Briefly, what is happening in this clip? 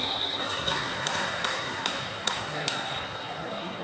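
Basketball bouncing on a hard indoor court amid players' voices, echoing around a large sports hall.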